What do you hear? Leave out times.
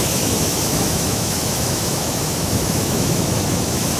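River whitewater rushing over rocks just above a waterfall: a loud, steady rush of water, with some wind on the microphone.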